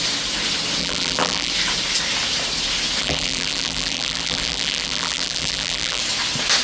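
Chicken frying in a pan on the stove: a steady sizzle, with a few faint clicks and taps over it.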